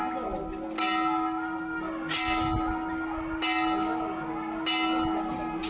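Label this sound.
temple bell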